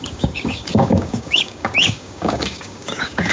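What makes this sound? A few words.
duckling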